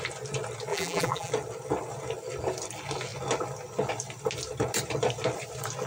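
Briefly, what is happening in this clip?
Slotted steel spoon stirring boiled jackfruit pieces in water in a steel pot: faint sloshing with scattered light clinks.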